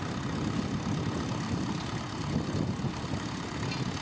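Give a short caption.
Vintage Massey Ferguson tractor engine running steadily under load while pulling a plough through stubble.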